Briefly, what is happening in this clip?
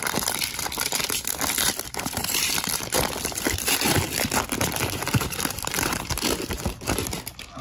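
Foil Magic: The Gathering booster pack wrapper being torn open and crinkled by hand.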